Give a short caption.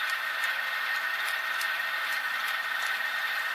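Model railroad stock cars rolling along metal track: a steady rolling whir from the wheels on the rails, with faint irregular ticks over it.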